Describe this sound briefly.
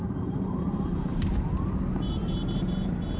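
Police siren wailing.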